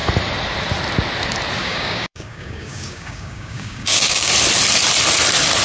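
Dry beech leaf litter rustling and crackling as a hand pushes through it around a porcino, loud from about two-thirds in. Before that there are only a few faint clicks.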